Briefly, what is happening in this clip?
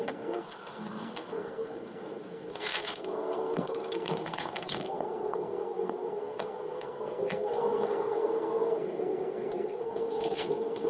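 Dry leaves rustling and crackling in repeated bursts as they are gathered and dropped in armfuls, after a few sharp knocks of bamboo poles earlier on. A steady faint hum lies underneath.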